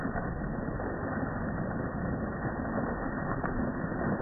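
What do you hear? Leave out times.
Fountain jets splashing steadily into a stone pool.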